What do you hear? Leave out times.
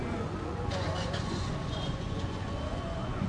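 Busy market-street ambience: motor scooters and cars running close by over a steady low traffic rumble.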